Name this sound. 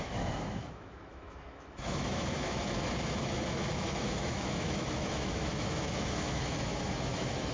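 balloon burner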